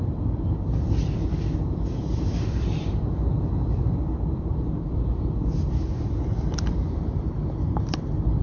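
Low, steady rumble of a car heard from inside the cabin while it waits and creeps forward, with a few faint clicks near the end.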